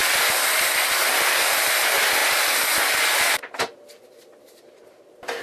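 Zuvi Halo hair dryer blowing with a steady hiss of air, switched off a little under three and a half seconds in.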